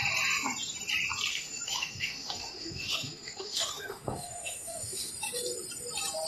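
Water buffalo cropping grass: scattered short tearing and crunching sounds at a low level, with one sharp click about four seconds in.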